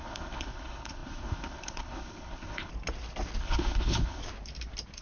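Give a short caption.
Metal clinks and rattles of a swivel-arm TV wall mount being handled while its locking screws are refitted.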